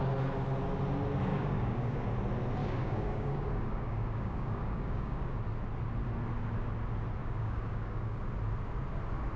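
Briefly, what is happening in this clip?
Car engines with tuned exhausts accelerating and easing off in a road tunnel, heard from inside a car over steady road noise, the engine pitch climbing and dropping several times through the gears.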